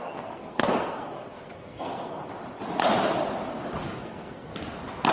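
Padel ball struck back and forth with solid padel rackets in a rally: about five sharp pops roughly a second apart, each ringing out in the hall, with a few softer knocks of the ball on the court and glass walls between.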